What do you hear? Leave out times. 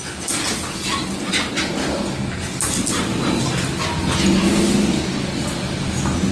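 Two dogs play-fighting: scuffling and mouthing.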